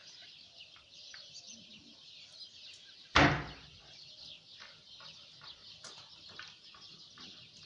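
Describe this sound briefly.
Small birds chirping and twittering continuously over a soft outdoor hiss.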